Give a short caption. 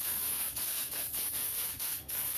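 Electric fan blowing air hard.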